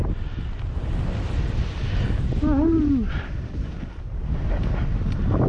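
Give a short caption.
Wind buffeting the camera's microphone in a steady low rush as the skier descends through powder.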